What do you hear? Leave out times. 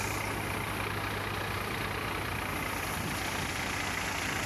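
Tractor-powered multi-crop thresher running under load: a loud, steady machine drone of the threshing drum, fans and belt drive over the tractor's engine.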